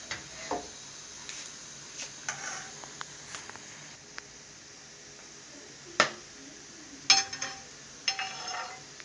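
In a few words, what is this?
frying food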